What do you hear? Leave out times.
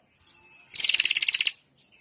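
Female prinia (prenjak) calling in rapid, ticking chattering trills.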